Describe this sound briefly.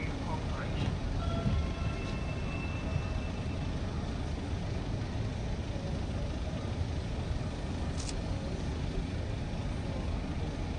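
Steady low engine rumble with faint voices in the distance.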